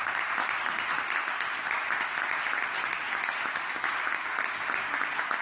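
Audience applauding: many people clapping steadily, individual sharp claps standing out from the dense patter.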